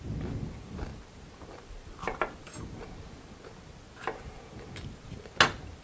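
Chef's knife cutting a green bell pepper on a cutting board: a handful of separate sharp knocks as the blade goes through the pepper and meets the board, the loudest about five and a half seconds in.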